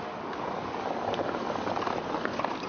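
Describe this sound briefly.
A car passing close by at low speed on a wet cobbled street.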